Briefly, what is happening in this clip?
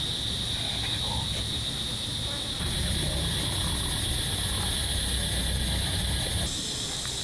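Steady outdoor ambience: a continuous high insect buzz, with a low rumble of wind on the microphone underneath.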